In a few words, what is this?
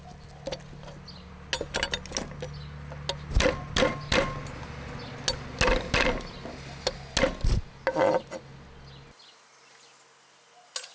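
knocking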